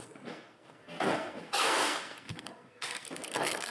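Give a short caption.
Foil trading-card pack wrapper crinkling and tearing as the pack is handled and ripped open.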